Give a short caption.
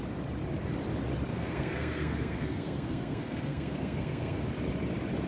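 Riding a Honda Beat scooter through traffic on a rain-wet road: the scooter running at a steady cruise under heavy, even wind rumble on the phone's microphone, with other motorcycles and cars around.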